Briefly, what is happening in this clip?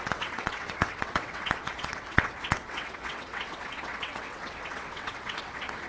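Crowd applauding steadily.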